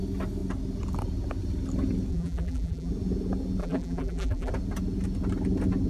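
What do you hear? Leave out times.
Steady low rumble and hum inside a car with its engine running.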